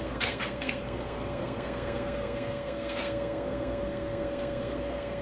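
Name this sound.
machine hum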